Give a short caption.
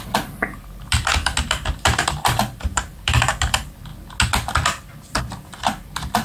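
Touch typing on a computer keyboard.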